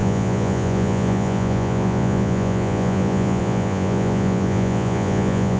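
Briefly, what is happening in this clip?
Steady drone of turboprop aircraft engines and six-bladed propellers heard inside the cabin, a deep hum with fainter steady whining tones above it.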